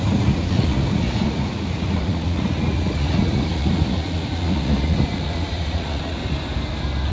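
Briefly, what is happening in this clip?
A Berlin U-Bahn train passing: the wheel-on-rail rumble builds up, brings a few sharp clicks and high whines that fall in pitch.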